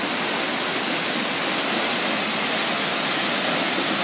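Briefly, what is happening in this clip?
A tall waterfall pouring onto rocks.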